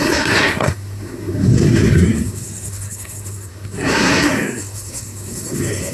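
Faber-Castell Polychromos colored pencil rubbing across coloring-book paper in loose shading strokes, heard as three faint scratchy bursts, with one light click just before a second in.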